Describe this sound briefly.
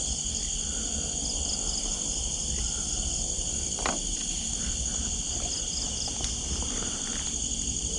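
Steady night chorus of crickets and other insects, shrill and continuous in several high layers.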